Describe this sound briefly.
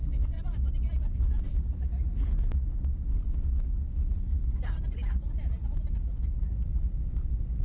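Steady low rumble of road and engine noise inside a moving vehicle's cabin.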